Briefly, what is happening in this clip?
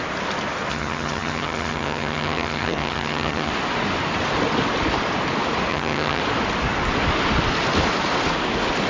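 Rushing whitewater of a river rapid at high water, a steady loud rush with scattered sharper splashes.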